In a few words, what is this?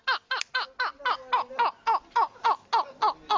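laughter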